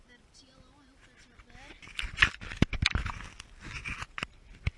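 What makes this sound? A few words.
footsteps in water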